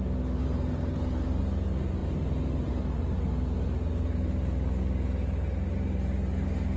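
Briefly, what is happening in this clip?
Enclosed lifeboat's diesel engine running steadily under way: a loud, unchanging low drone, heard from aboard the boat.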